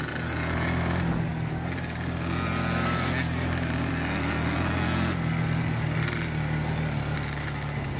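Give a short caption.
ATV engine running under steady throttle, heard from a camera mounted on its front rack.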